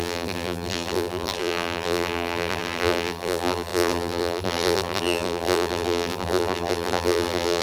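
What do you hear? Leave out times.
Narrow-gauge steam train running.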